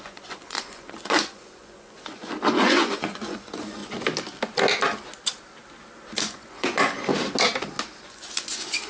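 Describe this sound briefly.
Hands working insect-screen mesh and self-adhesive hook-and-loop strips against the walls of a plastic container: irregular rustles, scrapes and short tearing rasps.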